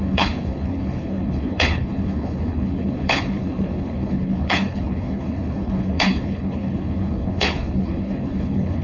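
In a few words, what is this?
metronome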